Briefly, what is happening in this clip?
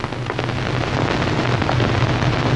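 A crackling hiss full of scattered small clicks over a steady low hum.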